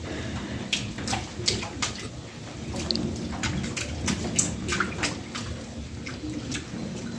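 Water dripping and splashing irregularly into shallow puddles on wet concrete, sharp drops coming thickest in the middle, over a low steady background hiss.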